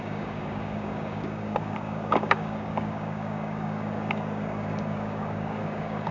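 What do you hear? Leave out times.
Small outboard motor on an open fishing boat running steadily at cruising speed, a low even hum.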